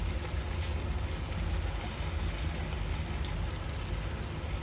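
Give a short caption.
Mutton and masala cooking in the biryani pot, a steady gentle sizzle and bubbling over a constant low hum.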